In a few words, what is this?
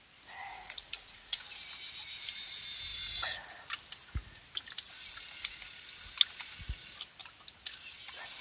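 electric motor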